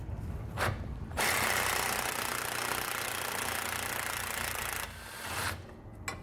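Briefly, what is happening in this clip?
Pneumatic tool with a 13-millimeter socket spinning out the bolt of a brake line bracket.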